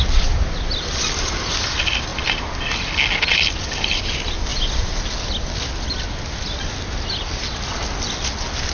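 Outdoor field ambience: a steady low rumble of wind on the microphone with scattered faint bird chirps, and some rustling as a hand pushes through watermelon leaves.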